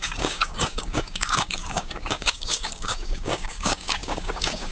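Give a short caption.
A person chewing crunchy food close to a clip-on microphone, with a continuous run of crisp, irregular crunches.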